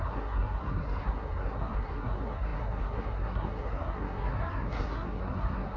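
Steady low rumble and hiss of outdoor background noise, with a brief higher hiss about four and a half seconds in.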